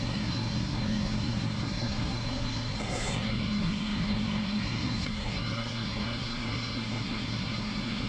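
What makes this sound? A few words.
mechanical hum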